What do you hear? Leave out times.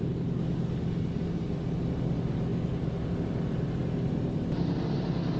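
Douglas DC-3's radial piston engines running steadily, heard from inside the cabin as a low drone.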